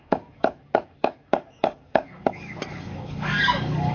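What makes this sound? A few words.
cleaver chopping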